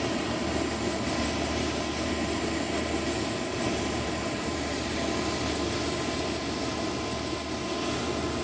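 CH-53K King Stallion helicopter's turbine engines running steadily: a constant high whine over a dense rushing noise.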